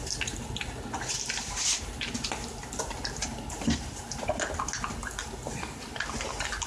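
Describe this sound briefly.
A Shiba Inu chewing a small milk-flavoured bone-shaped chew, its teeth making irregular crunches and clicks, with short pauses.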